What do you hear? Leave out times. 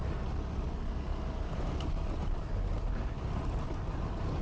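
KTM 390 Adventure's single-cylinder engine running on a rough off-road trail, with a loud, steady rush of wind and riding noise on the rider's camera microphone.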